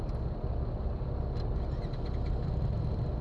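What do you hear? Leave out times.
Jeep Wrangler's engine idling steadily while the vehicle stands still, heard close up through the hood, with a few faint ticks.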